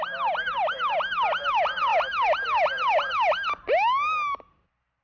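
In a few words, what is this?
siren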